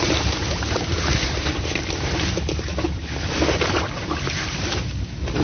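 Waterside plants rustling and water sloshing as someone pushes through dense vegetation, with frequent small crackles.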